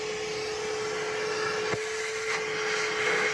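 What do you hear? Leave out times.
Milwaukee M18 cordless shop vacuum running with a steady motor whine, its hose nozzle sucking debris out of an engine's open intake ports and valley, the hiss of the airflow shifting as the nozzle moves.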